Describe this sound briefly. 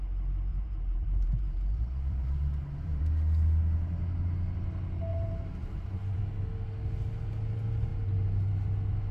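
Ford Super Duty dually pickup with a Power Stroke diesel, heard from inside the cab as it drives off.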